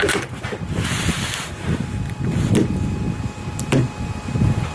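Sharp metallic clicks and knocks from handling a BSA Century .22 LR bolt-action rifle: two quick clicks at the start, a short rustle, then two single sharp knocks about three and four seconds in.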